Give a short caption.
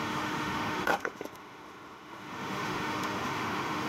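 Axe splitting firewood blocks on a chopping stump.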